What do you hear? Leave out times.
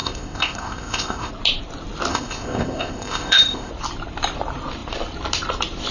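Close-miked eating sounds: metal spoons clink against glass bowls and plates in sharp, ringing taps, a handful of them loud. Between the taps come chewing and the tearing of luchi, the puffed fried bread.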